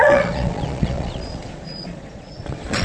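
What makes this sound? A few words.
dog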